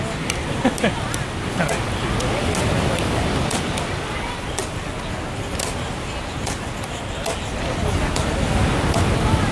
C. Prta del Mar, 2A, 29780 Nerja, Málaga, Espagne - Nerja - Espagne - Jeu de plage - Ambiance
Nerja - Espagne
Jeu de plage - Ambiance
ZOOM H6
Málaga, Andalucía, España, 11 August 2015